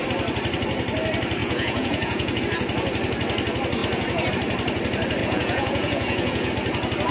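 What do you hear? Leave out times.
Crowd of spectators chattering.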